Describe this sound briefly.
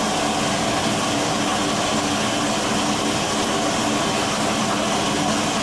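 Water rushing into a Beko front-loading washing machine as it fills, with the detergent drawer left open.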